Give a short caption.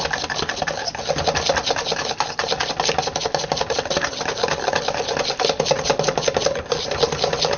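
Small wire whisk beating a liquid ice cream mixture in a stainless steel bowl, the wires scraping and clicking rapidly against the metal.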